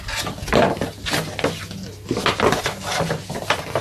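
A large folded paper poster being unfolded by hand: irregular rustles and short crackles of stiff paper.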